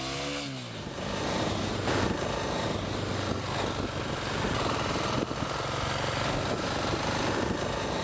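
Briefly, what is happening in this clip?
Dirt bike engine running.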